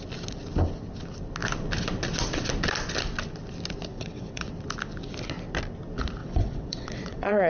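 A deck of oracle cards being shuffled and handled: irregular papery flicks and snaps of card stock, busiest in the first few seconds. A brief voiced sound comes near the end.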